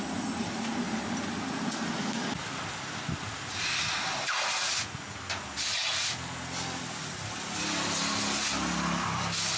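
Coal forge under forced air, a steady low rumble, then the red-hot steel axe head hissing in several short bursts as it is dipped into the water trough to quench and harden it.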